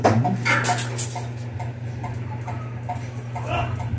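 Perfume atomizer spritzing onto a cardboard box, short hissing sprays in the first second and a half.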